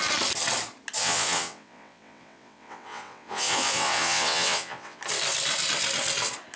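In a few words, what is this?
toy motor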